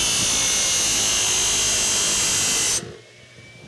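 Steel horseshoe being ground against a running belt grinder, a loud steady hiss with a high whine. About three seconds in the shoe comes off the belt and the grinding stops abruptly, leaving only the grinder's faint steady hum and whine.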